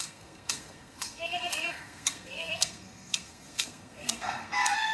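Hand hedge shears snipping leafy hedge branches, a sharp click about twice a second. Chickens call in between, and a rooster starts crowing near the end, the loudest sound.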